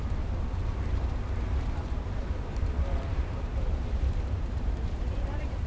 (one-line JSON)
{"title": "South Ferry Plaza, Whitehall St, New York, NY, USA - Boarding on the Staten Island Ferry, a Soundwalk", "date": "2018-04-14 10:00:00", "description": "Soundwalk: Boarding on the Staten Island Ferry.", "latitude": "40.70", "longitude": "-74.01", "timezone": "America/New_York"}